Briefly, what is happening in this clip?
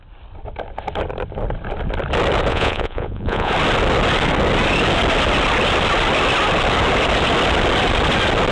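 Electric RC car heard from its own chassis while driving: loud, coarse drivetrain noise from the motor, gears and tyres. The noise breaks off several times as the car stalls and bumps through long grass.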